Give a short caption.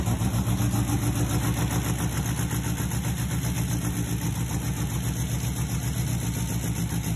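1974 MGB vintage race car's B-series four-cylinder engine running steadily just after a cold start, a loud, even pulsing exhaust note.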